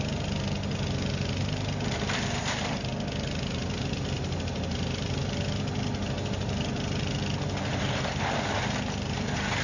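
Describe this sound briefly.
Heavy diesel demolition machinery runs steadily.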